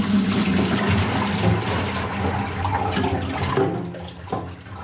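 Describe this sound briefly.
Kitchen tap running into the sink as vegetables are rinsed, with many clicks and knocks of plastic produce baskets and lids being handled.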